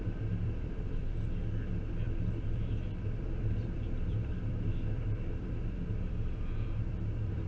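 Steady engine hum and road rumble inside the cabin of an SUV driving along.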